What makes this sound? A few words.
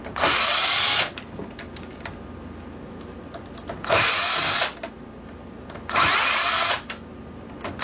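cordless drill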